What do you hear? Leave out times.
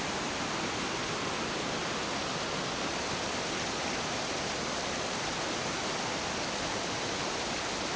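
Steady rush of a mountain waterfall and the torrent below it.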